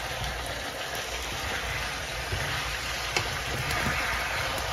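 Chicken pieces and whole tomatoes cooking in a pan, the water released by the chicken sizzling and bubbling off in a steady hiss. One sharp click comes about three and a half seconds in.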